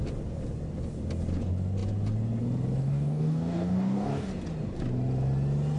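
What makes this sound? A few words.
car engine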